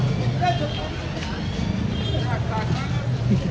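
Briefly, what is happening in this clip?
Busy street ambience: scattered chatter of passers-by over a steady low engine hum from traffic.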